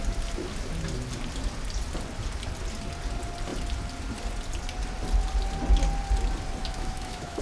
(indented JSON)
{
  "title": "graveled ocean, veranda, Nanzenji, Kyoto - rain, steps",
  "date": "2014-11-02 11:21:00",
  "latitude": "35.01",
  "longitude": "135.79",
  "altitude": "74",
  "timezone": "Asia/Tokyo"
}